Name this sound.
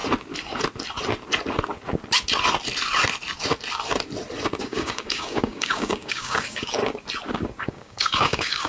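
ice chewing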